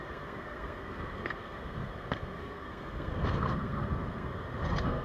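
Sea surf washing and breaking around a rock ledge, with wind on the microphone. The wash swells louder about halfway through and again near the end, with a few light clicks.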